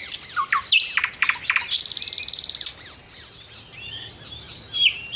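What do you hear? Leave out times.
Nightingale singing a run of loud, varied phrases: whistled slurs, clicks, fast rattling trills of repeated notes and buzzy high runs.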